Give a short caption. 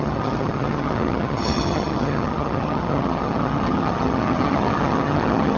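Tatra T3 tram standing at a stop with passengers boarding.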